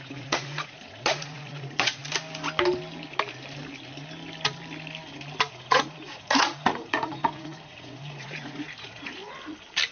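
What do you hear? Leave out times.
Bamboo being split with a machete: a series of irregular sharp knocks and cracks as the blade is driven into and through the pole.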